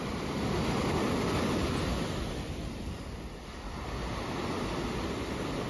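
Black Sea surf breaking and washing up a sandy beach in a steady rush of foam, swelling louder about a second in, easing off around the middle and building again toward the end.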